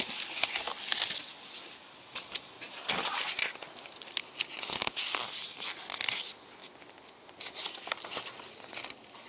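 Paper magazine pages, a printed card and plastic wrapping rustling and crinkling as they are handled, in irregular bursts with small clicks.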